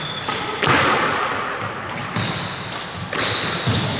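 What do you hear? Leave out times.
A squash rally.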